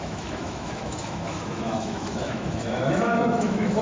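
Horse's hooves striking the sand footing of an indoor arena as it is ridden, with quieter voices in the background.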